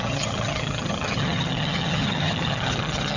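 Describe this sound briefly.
Steady running sound of a tractor engine.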